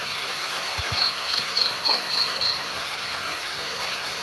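Steady faint room hiss with a soft knock about a second in, followed by a quick run of six short, high, evenly spaced chirps from a small animal lasting about a second and a half.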